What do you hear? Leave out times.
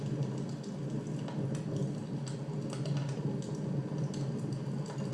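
Fire crackling: irregular small pops and snaps over a steady low rumble.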